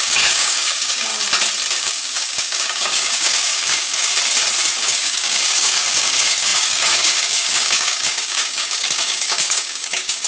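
Chopped ginger, curry leaves and mustard seeds sizzling and crackling in hot coconut oil in a stainless steel pan, stirred with a wooden spatula.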